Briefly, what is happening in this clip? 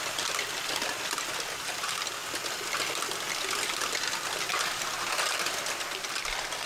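Lego Great Ball Contraption modules running: many small plastic balls clicking and clattering as they are lifted, dropped and rolled through plastic Lego mechanisms, over a steady whir of Lego motors and gears.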